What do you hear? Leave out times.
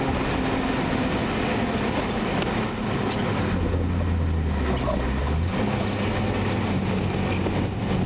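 BMW E34 525i's 2.5-litre M50 straight-six heard from inside the cabin under hard acceleration on track.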